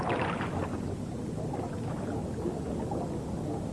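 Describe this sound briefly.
Rushing, churning water noise.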